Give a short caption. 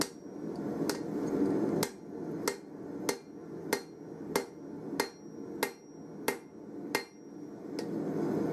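Hand hammer striking a red-hot round steel bar on an anvil in four runs of quick blows, each blow ringing brightly off the anvil, with short pauses between runs.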